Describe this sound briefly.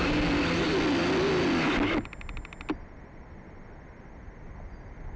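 Drone motors and propellers running loud, with a whine that wavers up and down in pitch.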